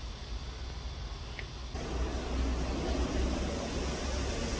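Steady outdoor background rumble with a hiss over it, growing louder and fuller about two seconds in.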